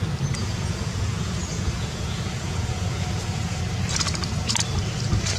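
Steady low rumble of outdoor background noise, with a few sharp crackles and clicks near the end as a young monkey walks over dry leaves on mossy stone.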